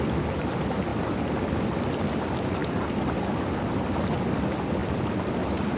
Soundscapes > Nature
Ambiance Hot Spring Furnas Caldeiras Loop Stereo 03
Hot Spring - Close/Medium Recording - Loop Recorded at Furnas (Caldeiras), São Miguel. Gear: Sony PCM D100.
ambience, azores, boiling, bubbling, bubblingwater, caldeiras, environmental, fieldrecording, furnas, geothermal, hissing, hotspring, hotsteam, loop, natural, nature, outdoor, portugal, relaxation, saomiguel, soundscape, steam, stereo, thermal, vapor, water